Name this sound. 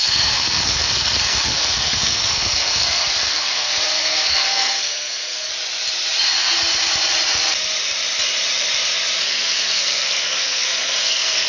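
angle grinder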